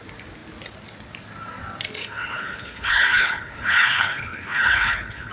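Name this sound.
crow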